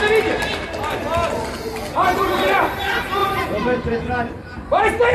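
Young footballers' voices calling and shouting across the pitch during play, several at once, with a louder shout about five seconds in.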